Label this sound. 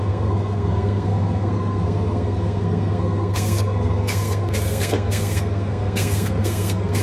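spray can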